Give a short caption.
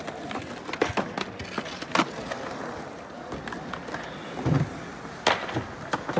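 Skateboards rolling on a hard court surface, with repeated sharp clacks of boards hitting the ground and obstacles.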